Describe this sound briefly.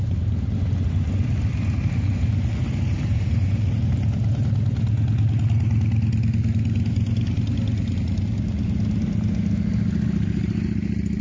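A procession of V-twin cruiser and touring motorcycles riding past slowly one after another, their engines rumbling steadily at low speed.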